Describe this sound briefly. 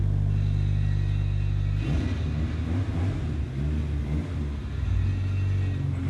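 Nissan Silvia S15's freshly built forged SR20DET turbocharged four-cylinder engine idling steadily.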